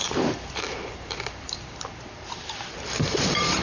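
A person chewing popcorn: irregular crunches, loudest just after the start and again from about three seconds in.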